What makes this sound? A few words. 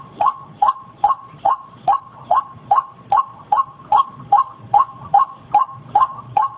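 waterhen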